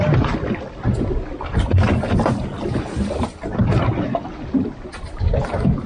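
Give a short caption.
Wind buffeting the microphone and water slapping against a small boat's hull, in uneven gusts.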